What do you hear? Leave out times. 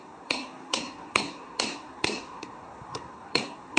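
Hand hammer striking a red-hot forge-welded wrought iron and 1084 steel knife blank on an anvil, in runs of quick blows with short pauses between. Each blow rings briefly.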